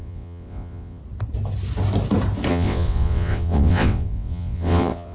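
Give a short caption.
A ceramic cup set down on a desk with a knock.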